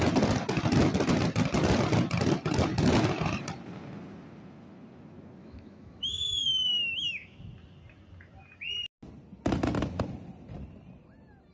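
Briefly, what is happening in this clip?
Fireworks display firing rapidly.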